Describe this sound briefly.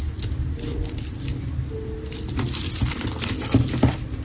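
Tangled metal jewelry chains and pieces being picked apart by hand.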